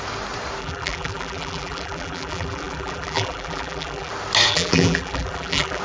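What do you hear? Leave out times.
Scattered clicks and knocks of small plastic RC car suspension parts and tools being handled during reassembly.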